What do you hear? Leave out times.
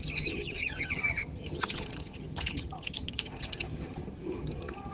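Snack wrapper being torn open and crinkled by hand and teeth.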